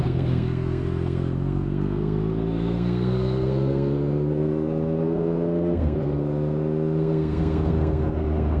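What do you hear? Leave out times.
2019 Yamaha MT-09's 847 cc inline-three engine through an Akrapovic carbon full-system exhaust with no dB killer.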